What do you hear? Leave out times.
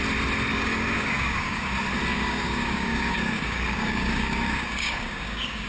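Racing kart engine heard onboard at racing speed, its pitch sliding down as it slows into the corners and climbing again on the straights, several times over.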